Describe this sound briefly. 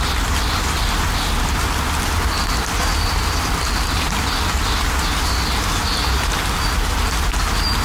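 Outdoor rural ambience: a steady hiss with a constant low rumble and faint, repeated high chirping calls.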